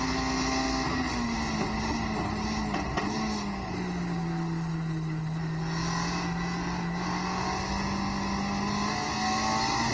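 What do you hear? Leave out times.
2005 Honda S2000's 2.2-litre four-cylinder engine at full throttle from inside the race car's cockpit.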